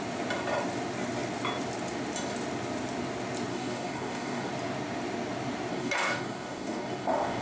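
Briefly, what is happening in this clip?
Eggs frying in an oiled pan, with a steady sizzle, while a silicone spatula stirs and taps against the pan a few times.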